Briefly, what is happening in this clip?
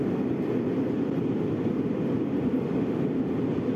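Madrid Metro Serie 8000 electric train pulling out.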